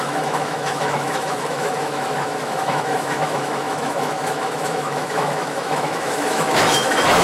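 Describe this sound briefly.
Workshop machinery with a metal press running, a steady motor hum under it, and clinks of steel dies and parts being handled.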